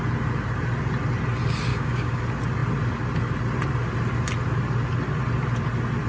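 RV air conditioner running with a steady low hum and rushing noise, with a few faint clicks over it.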